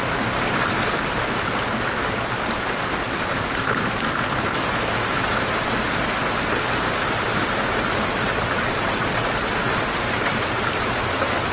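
Steady, even rain-like hiss with scattered faint ticks, one slightly louder about three and a half seconds in.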